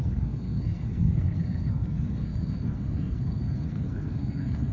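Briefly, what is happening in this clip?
Outdoor ambience.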